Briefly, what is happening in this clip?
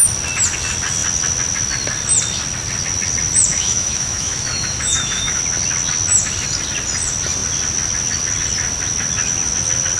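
Soft, faint clucking calls of juvenile great blue herons under a steady high-pitched whine and scattered short high chirps.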